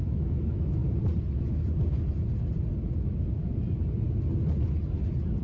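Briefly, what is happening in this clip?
Loud, steady low rumble of an airliner's jet engines and rushing air, heard from inside the cabin during the climb after takeoff.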